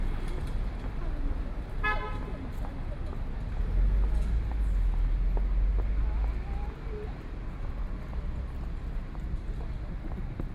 walking in the Street, Binaural recording, Zoom H6+ Soundman OKM II